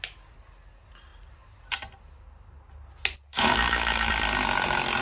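A few light clicks, then about three and a half seconds in a cordless Parkside Performance PDSSAP 20-Li B2 impact driver starts suddenly and runs loud and steady, driving a long 110 x 6 mm screw into a wooden beam.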